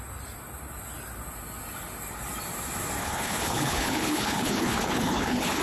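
NSW TrainLink Oscar H-set electric train coming in along the platform and running past close by. Its wheel and motor noise grows steadily louder from about two and a half seconds in.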